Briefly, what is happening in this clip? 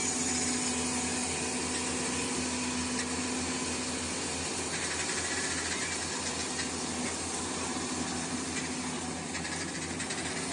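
Diesel engine of a Doosan 140W wheeled excavator running steadily while it digs.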